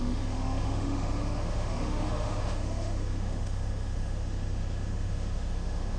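Mobile crane's diesel engine running under load as it works the hydraulics to swing a suspended transformer. It revs up over the first few seconds, eases off about three seconds in, and revs up again near the end, over a steady low drone.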